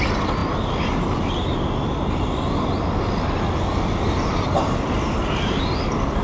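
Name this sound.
RC car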